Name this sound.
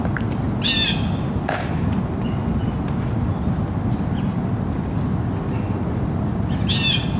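heel clicks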